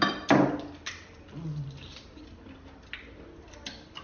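Boiled shrimp being peeled by hand: shells cracking and snapping in a string of sharp clicks and crackles, the loudest about half a second in.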